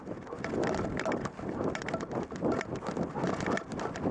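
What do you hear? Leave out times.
Dense rustling, scraping and knocking from a dog-mounted camera as the dog runs through forest undergrowth, with vegetation and fur brushing against the camera.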